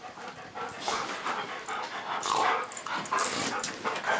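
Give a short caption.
Two dogs, a pit bull puppy and a golden retriever, play-fighting.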